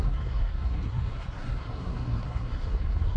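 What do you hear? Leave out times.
Steady low rumble aboard a small fishing boat at sea, from wind on the microphone and the boat's idling engine.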